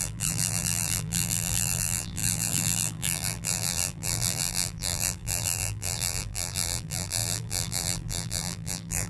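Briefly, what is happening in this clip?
Greater coucal nestling hissing loudly as it begs.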